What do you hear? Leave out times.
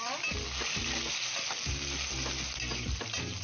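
Chopped tomato and onion sizzling in hot oil in an aluminium pot as they are sautéed, with a metal spoon repeatedly clinking and scraping against the plate and the pot.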